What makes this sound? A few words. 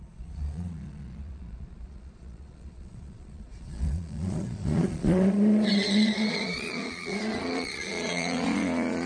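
car burnout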